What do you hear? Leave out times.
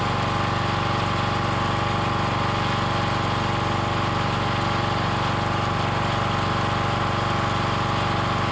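Kohler engine of a Toro LX460 lawn tractor running steadily at one constant speed.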